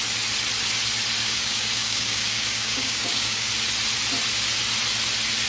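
Flour-battered chicken wings deep-frying in hot oil in a cast-iron skillet: a steady sizzle.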